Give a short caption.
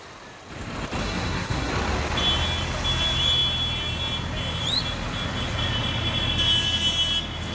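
Horns blaring in long held blasts from a slow-moving convoy of farm tractors, over the low rumble of their diesel engines.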